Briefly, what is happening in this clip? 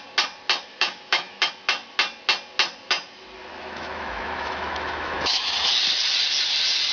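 A hammer striking steel: two blows.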